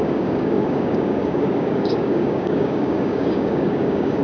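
Steady cabin noise of a jet airliner in flight, heard from inside the cabin: an even, unchanging low rush of engines and airflow.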